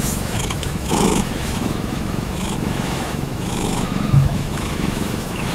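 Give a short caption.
A cat purring steadily while its belly is stroked, with a few soft rustles of hands on fur and blanket.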